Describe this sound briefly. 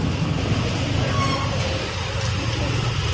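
City street traffic: a steady rumble of engines and tyres.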